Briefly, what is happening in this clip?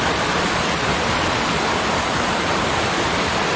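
Mountain stream rushing steadily over boulders and down a small rocky cascade, a constant even rushing of water.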